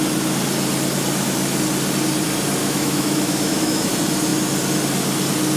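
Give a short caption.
Portable sawmill running steadily at an even pitch while sawing through a large white oak log.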